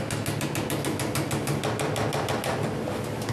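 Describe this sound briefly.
Hand-held immersion blender blitzing a sauce in a saucepan.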